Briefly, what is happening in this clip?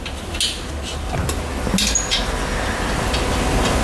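Light metallic clicks and clinks as a metal dining-chair frame and its screws are handled and the screws are fitted into a corner joint by hand, about eight sharp ticks scattered through, over a low steady hum.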